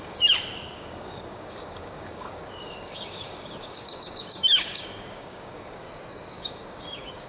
Soundscapes > Nature
AMBLake DorothyLake Dusk, Birds, Lapping Water, Distant Wind ShaneVincent PCT25 20250718
General lake ambience, taken at dusk. Birds, lapping water. This recording, along with the others in this pack, were taken during a 50-day backpacking trip along a 1000 mile section of the Pacific Crest Trail during the summer of 2025. Microphone: AKG 214 Microphone Configuration: Stereo AB Recording Device: Zoom F3 Field Recorder
birds, dusk, lake